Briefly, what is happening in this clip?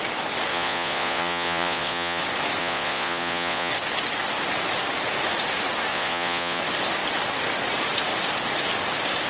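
Heavy rain pouring down steadily.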